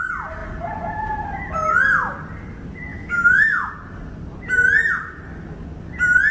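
A bird calling five times, about every second and a half, each call a short note that rises and then falls, over a faint steady outdoor background.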